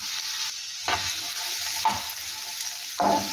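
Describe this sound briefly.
Chopped onions sizzling in hot oil in a frying pan, frying to brown.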